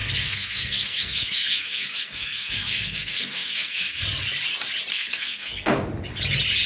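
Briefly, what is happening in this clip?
Continuous scratchy rubbing noise mixed with the chirping chatter of pet budgerigars.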